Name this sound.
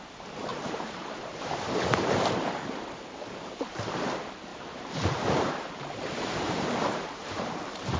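ocean waves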